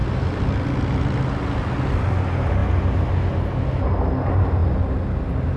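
Heavy mining machinery and large haul trucks running: a steady low rumble under a broad hiss, cutting in suddenly just after the start.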